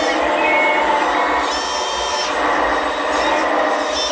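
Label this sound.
reversing alarm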